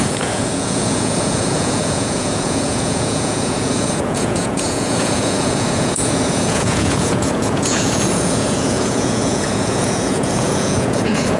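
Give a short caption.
Low, steady background noise of an endoscopy room.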